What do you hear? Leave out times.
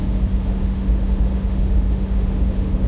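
Steady low hum and rumble with a constant low tone, unchanging throughout, with a few faint ticks on top; no speech.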